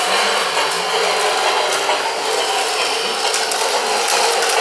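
New Bright Holiday Express toy train running around its track: a steady mechanical running noise of its small motor, gears and wheels, with a few sharp clicks.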